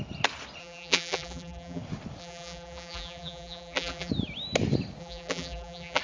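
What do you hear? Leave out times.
Small hatchet chopping wood on a tree stump.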